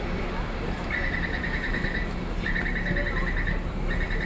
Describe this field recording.
Walking into the station, Binaural recordings